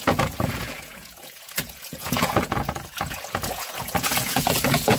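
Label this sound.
water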